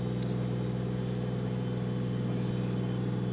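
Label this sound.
excavator engine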